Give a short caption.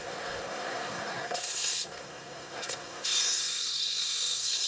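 Black & Decker Firestorm bench grinder's stone wheel running steadily while a steel lawn mower blade is pressed against it to sharpen the cutting edge's bevel.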